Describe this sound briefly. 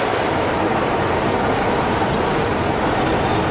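Class 55 Deltic diesel locomotive running as it moves slowly along the line, with a regular run of wheel clicks over the rail joints.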